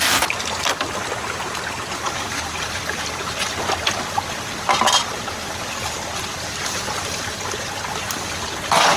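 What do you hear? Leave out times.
Hand saw cutting wood in several runs of rapid back-and-forth strokes.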